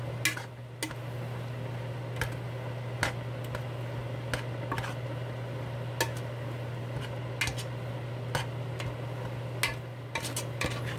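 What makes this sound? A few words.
cooking pot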